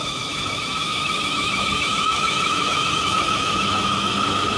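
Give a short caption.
Class 444 Desiro electric multiple unit pulling away, its traction motors giving a whine of several high tones that rises slowly in pitch and grows louder as it accelerates, over a low rumble of wheels on rail.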